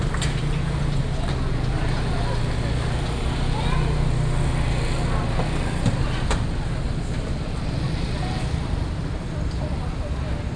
Gongguan - Next to the restaurant
Street corner, In front of the Restaurant
Sony PCM D50 + Soundman OKM II
Daan District, Taipei City, Taiwan, 9 June, ~19:00